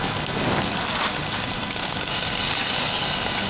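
Marinated meat sizzling faintly and steadily on a wire mesh grill over hot charcoal, with a few light ticks.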